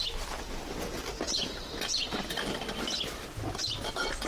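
A black fabric carry bag and the studio gear being pushed into it rustling, with light clicks and knocks and a sharper knock near the end. Birds chirp now and then.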